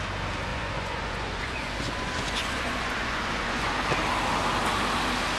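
Steady street traffic noise, an even hiss that swells a little in the second half, over a low steady hum.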